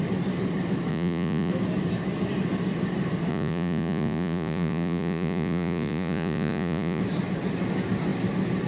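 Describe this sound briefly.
ALCO diesel locomotive engine idling steadily, a low even hum with no change in speed.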